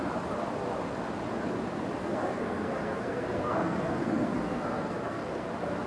Sound effects > Vehicles
Trials for a Formula 1 race. Recorded away from the track because I don't want to buy a ticket.